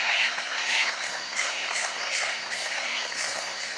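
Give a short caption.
Sulphur-crested cockatoos calling: a series of harsh, raucous screeches over a steady noisy background.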